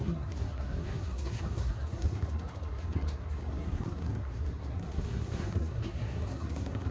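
Hands handling a brass cable gland and a thick armoured cable, with faint scrapes and small clicks, over a steady low rumble.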